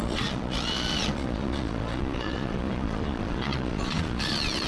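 Cordless drill driving a 10 mm socket to back out the tail lamp's mounting screws. The motor whines in short runs, one about a second in and another near the end, with a few brief blips between.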